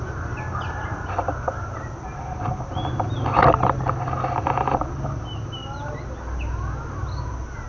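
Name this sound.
motorbike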